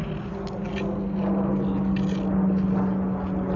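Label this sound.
vehicle engine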